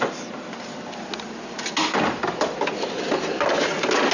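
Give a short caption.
Household items being rummaged through and moved on kitchen shelves: irregular clatter and knocks of containers and shelves being handled, in several bunches.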